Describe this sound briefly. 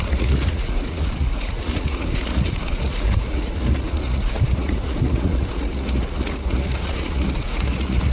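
Wind rushing over an action camera's microphone as a hardtail mountain bike rolls along a gravel track, with a steady low rumble from the tyres and frequent small knocks and rattles from the bike over the rough surface.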